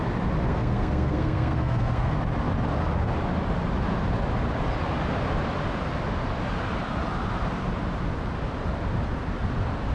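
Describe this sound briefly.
Street traffic: a steady rumble of cars and other vehicles passing, with engine hum rising and fading as they go by.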